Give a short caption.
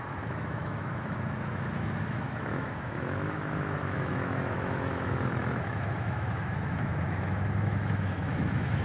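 Motorcycle engines running amid passing road traffic.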